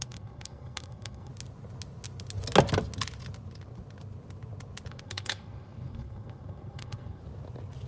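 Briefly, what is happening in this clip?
Sneakers and wood burning: the fire crackles and pops irregularly over a low steady hum.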